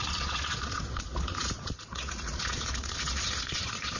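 Mustard seeds sizzling in hot oil in a small tempering pan, with a steady hiss and dense crackling as they begin to splutter, a few louder pops about halfway through. The oil is hot enough for tempering.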